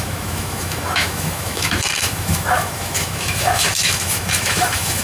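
Kittens playing on a floor mat: faint scattered scuffs, rustles and light taps over a low steady hum, the loudest scuff about one and a half seconds in.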